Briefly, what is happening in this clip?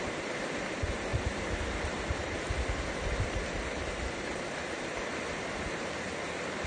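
Steady hiss of rain during a night thunderstorm.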